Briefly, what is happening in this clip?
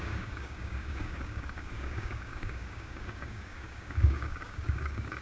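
Wind buffeting the helmet-mounted microphone of a moving motorcycle, a gusty low rumble over the bike's running and road noise, gradually getting quieter.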